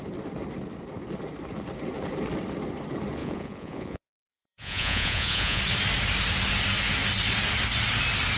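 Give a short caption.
Rain pattering on a car's windscreen, heard from inside the car as a dull, steady patter.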